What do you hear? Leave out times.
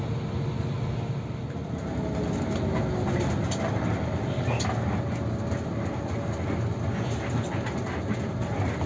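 Intercity bus on the move: steady engine and road rumble with short rattles and knocks.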